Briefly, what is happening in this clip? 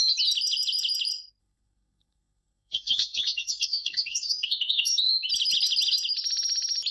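European goldfinch singing in long, fast twittering phrases of trills, broken by several short pauses.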